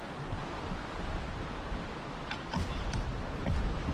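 Steady rushing of a river running over rocks, with a cluster of sharp clicks and knocks in the last two seconds.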